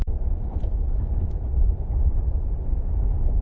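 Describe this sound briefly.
Steady low rumble of wind buffeting the microphone over open water.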